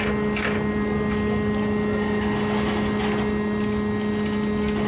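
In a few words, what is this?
hum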